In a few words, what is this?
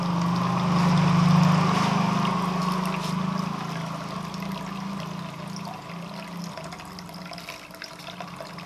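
water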